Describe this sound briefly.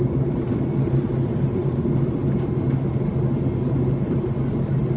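Boeing 737-800 cabin noise on descent: the steady, low drone of its CFM56-7B engines and rushing air, heard from inside the passenger cabin.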